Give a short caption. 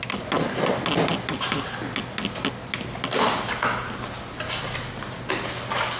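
Small cardboard box being opened and its contents handled.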